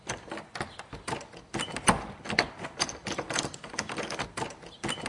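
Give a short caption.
Doorknob and lock of a wooden door being worked.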